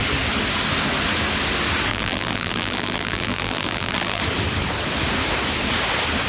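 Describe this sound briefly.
Steady rush of wind buffeting the microphone mixed with the churning wake water behind a moving wakeboat, with a faint steady low hum underneath.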